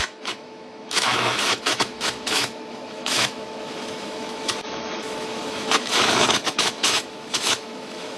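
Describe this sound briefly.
Stick-welder arc struck with a sparkler as the electrode, crackling and sputtering irregularly, over a steady hum.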